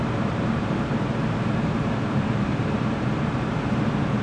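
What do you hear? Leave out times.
Steady mechanical drone of kitchen machinery: an even rushing noise over a low hum that does not change.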